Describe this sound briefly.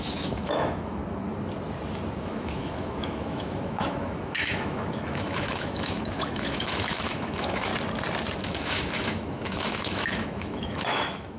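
Plastic zip-top bag crinkling and rustling as it is handled, with scattered sharp clicks and knocks.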